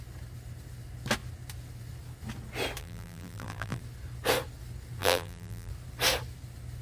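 Parts-handling sounds while an outboard carburetor is taken apart: a scattering of short clicks and knocks, with three stronger ones about a second apart in the second half, over a steady low hum.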